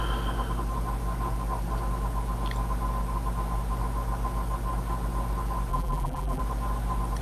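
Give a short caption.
Steady low background hum.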